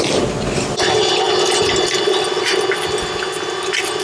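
Wet slurping and chewing as a mouthful of chow mein noodles is sucked in during the first second. Then come a few light clicks and scrapes of a metal fork in a foil plate, the sharpest near the end, over a faint steady hum.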